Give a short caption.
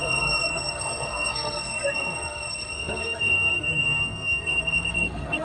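A metal lathe turns a steel semi-trailer axle, with a steady high-pitched whine throughout.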